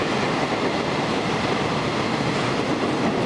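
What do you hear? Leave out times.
JR Freight EF210 electric locomotive and a long train of container wagons running through a station at speed without stopping.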